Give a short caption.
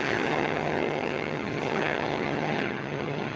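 Jet noise from a Boeing 747-271C's four turbofan engines at takeoff power as it lifts off and climbs out.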